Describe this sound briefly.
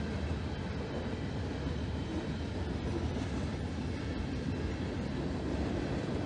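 CSX mixed freight train cars rolling steadily past over the grade crossing: a continuous wheel-on-rail rumble with clickety-clack as the wheels cross the rail joints.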